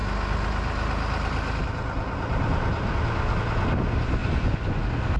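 Tow truck's engine and road noise heard from inside the cab while driving, a steady low rumble with hiss. The hiss drops off sharply about five seconds in while the rumble goes on.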